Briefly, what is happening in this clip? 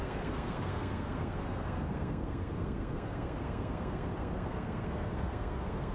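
Steady road and wind noise from a car driving.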